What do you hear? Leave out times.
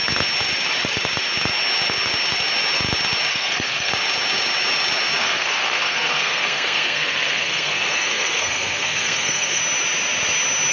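Elumatec AKS 134 upcut saw running, its large circular blade and motor giving a steady high whine over a hiss.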